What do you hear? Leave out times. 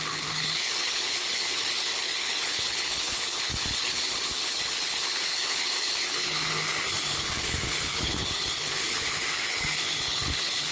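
Electric angle grinder running with a steady high whine while its abrasive disc grinds rust off a steel wrench.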